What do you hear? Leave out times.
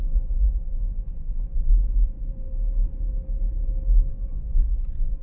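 Low, uneven rumble of a car driving slowly, heard from inside the cabin, with a faint steady whine above it.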